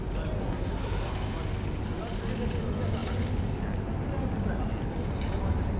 Marktplatz, Halle (Saale), Deutschland - Sunday evening ambience, bells
Sunday evenig at Marktplatz, Halle. No cars around, surprising. Sound of trams, 6pm bells
(Sony PCM D50, Primo EM172)
Halle (Saale), Germany, 23 October 2016